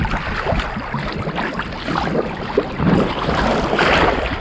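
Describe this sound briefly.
Sea kayak paddling through a light chop: water splashing off double-bladed paddle strokes and washing along the hull, with wind on the microphone.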